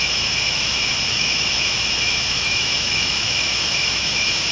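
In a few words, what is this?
insects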